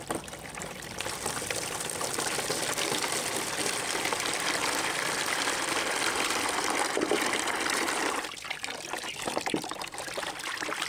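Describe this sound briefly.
Water splashing and sloshing in a plastic basin as hands wash a baby monkey.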